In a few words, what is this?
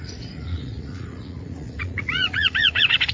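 babbler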